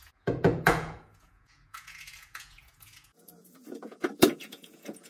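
Metal fork clinking and scraping against a ceramic bowl while mixing seasoned raw fish pieces with an egg. There are a few sharp knocks about half a second in.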